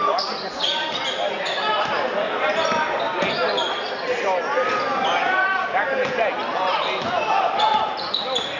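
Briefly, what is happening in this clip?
Basketball bouncing on a hardwood gym floor amid players' and spectators' voices echoing in the gym.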